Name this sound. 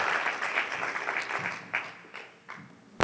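applause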